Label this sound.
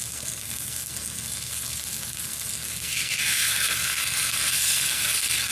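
frying food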